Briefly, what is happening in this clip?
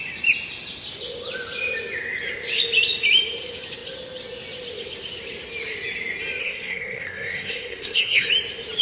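Several songbirds singing and calling in overlapping chirps and rapid trills.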